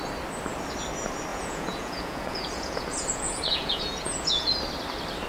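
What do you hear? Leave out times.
Small songbirds chirping and trilling in short repeated phrases over a steady outdoor background noise.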